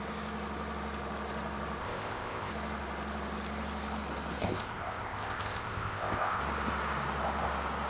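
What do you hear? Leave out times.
Fishing boat's outboard motor running steadily, a constant engine hum.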